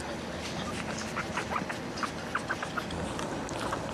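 Week-old Cavalier King Charles Spaniel puppies making a string of short, high squeaks while nursing against their mother, most of them close together in the middle.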